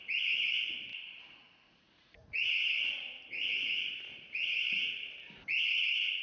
Sound effects > Other mechanisms, engines, machines
Alarm indoors 01
I recorded the smoke alarm inside my high school. High ceiling.
alarm, emergency, siren, smoke-detector, warning